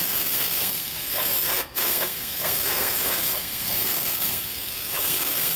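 Airbrush spraying paint: a steady high hiss that swells and eases off in several short passes, cutting out for an instant about one and a half seconds in.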